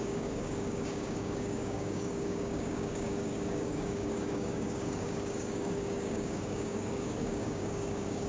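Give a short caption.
Steady, loud industrial drone with one constant mid-pitched hum from a 35-tonne induction melting furnace installation as its crucible tilts to pour.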